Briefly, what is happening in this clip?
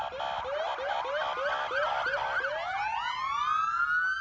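Several emergency-vehicle sirens sounding at once, their overlapping wails and yelps rising and falling in pitch, with steady horn blasts mixed in.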